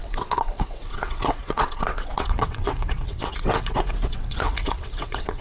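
Close-miked crunching and chewing of KitKat chocolate, with dense, irregular sharp crunches as the pieces are bitten and chewed.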